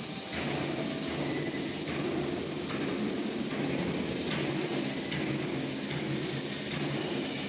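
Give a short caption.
Steady loud factory-floor din, a continuous rumble with a hiss over it and no distinct events.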